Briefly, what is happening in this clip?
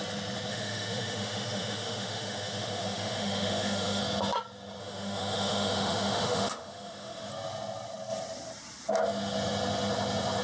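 The three-phase 200 V electric motor drive of a mochi and dango machine with a granite mortar runs with a steady hum. It is switched off and on with sharp clicks of its push buttons.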